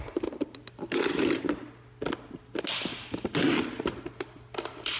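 Handling noise from clear plastic tackle boxes and lures being moved about: a scatter of sharp plastic clicks and three short rustling bursts.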